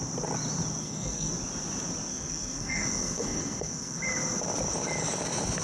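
A steady, high-pitched drone of insects, with a few short bird chirps scattered through it.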